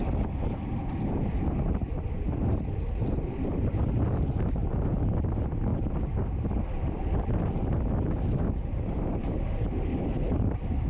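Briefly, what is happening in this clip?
Wind rushing over a bike-mounted action camera's microphone during a descent, with steady tyre and road noise underneath.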